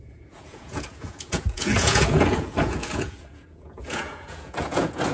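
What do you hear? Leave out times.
Metal clunking and rattling in four bursts from the opened rear differential of a GMT800 Avalanche being worked by hand to check for play. There is not a lot of play.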